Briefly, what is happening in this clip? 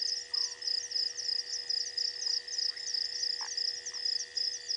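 Night chorus of frogs and insects at a waterhole.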